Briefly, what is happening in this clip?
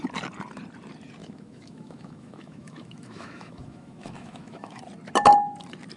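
Doberman chewing whole raw mackerel pike and sardines from a glass bowl: irregular wet bites and crunches of fish and bone.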